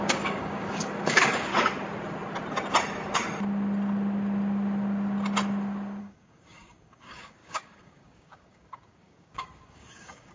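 Sharp metallic clicks and clinks as locking pliers are released from a tacked steel shelf, over a steady electrical hum. About six seconds in the hum stops, leaving only faint taps and scratches as the steel shelf is handled and marked with a pencil.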